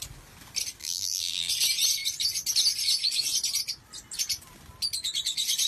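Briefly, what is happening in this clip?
A large flock of lovebirds chattering in a continuous shrill chorus of overlapping high chirps, broken by a few brief drops in level.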